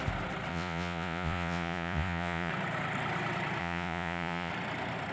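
John Deere 5204 tractor's diesel engine running steadily while pulling a rotary tiller through the soil.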